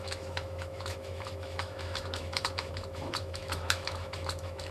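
Quick irregular small clicks and taps of an insulated screwdriver turning a terminal screw in a red 32 A three-phase plug, with gloved hands handling the plastic plug and ferrule-crimped wire ends, over a faint steady hum.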